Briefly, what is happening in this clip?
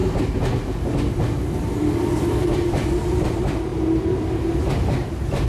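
A Meitetsu 100 series electric train, converted to VVVF inverter control, pulling out of a station.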